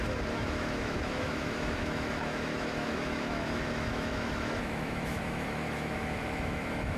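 Small engine running steadily at a constant speed, a droning hum with several steady tones; the sound shifts about four and a half seconds in as the upper hiss drops away.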